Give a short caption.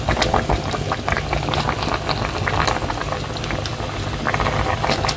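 Butter-and-spice Cajun sauce boiling hard around shrimp, corn and potatoes in a seafood boil pot, with dense bubbling and popping over a steady low hum.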